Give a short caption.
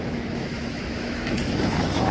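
City street traffic on a wet road: a steady hiss of passing cars.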